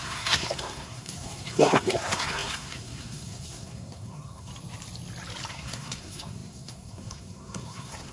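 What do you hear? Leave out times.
Pond water sloshing and splashing as a person wades through a dense lotus pond, pushing through leaves and stems, in irregular bursts.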